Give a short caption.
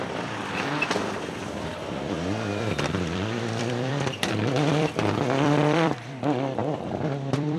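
Toyota Corolla WRC rally car's turbocharged engine revving hard through the gears as it passes. The pitch climbs and drops back at each shift.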